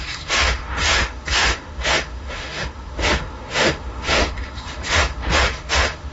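A plastic brush raking through the fur of a sewn beaver-pelt gauntlet, faint quick strokes at about two a second, brushing the fur over the seam to hide it.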